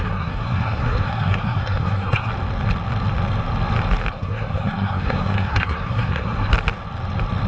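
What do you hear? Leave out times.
Steady wind rush and road noise on the microphone of a GoPro Hero 4 Black riding along on a bicycle, with scattered small knocks from bumps.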